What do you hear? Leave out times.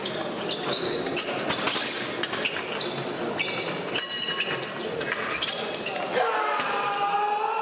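Épée bout in a large hall: a steady run of sharp clicks and thumps from the fencers' footwork on the piste and their blades, under voices around the strip.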